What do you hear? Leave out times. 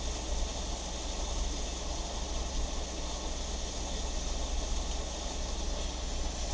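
Steady low hum and hiss, with faint irregular scratching of a Hunt School dip pen nib dragging across paper as it inks lines. The nib is catching and nipping the paper fibres as it goes.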